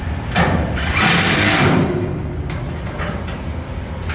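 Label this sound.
impact wrench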